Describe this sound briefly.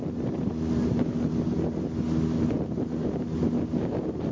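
Outboard motor of a coaching launch running steadily at cruising pace alongside rowing shells.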